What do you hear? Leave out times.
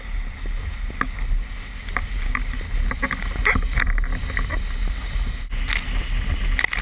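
Windsurf board planing across choppy water: wind buffeting the board-mounted camera's microphone as a steady low rumble, with water rushing past and many short slaps and knocks of chop against the board.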